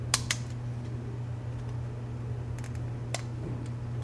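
A steel piston ring clicking against the piston as it is worked into its groove by hand: two sharp clicks early, then a few faint ticks, over a low steady hum.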